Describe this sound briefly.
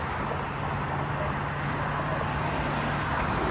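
Freeway traffic noise: a steady rush of cars and tyres on the road.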